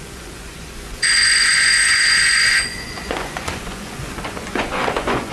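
A telephone bell rings once, a single steady ring of about a second and a half, followed by faint knocks and rustles.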